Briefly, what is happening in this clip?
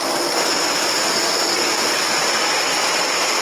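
Steady, high-pitched insect chorus.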